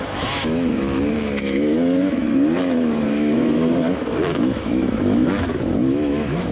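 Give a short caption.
Two-stroke KTM 300 EXC enduro motorcycle engine being revved up and down over and over as the throttle is worked.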